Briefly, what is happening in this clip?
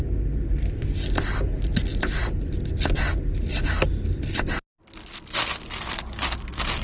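Kitchen knife slicing and chopping an onion on a wooden chopping board.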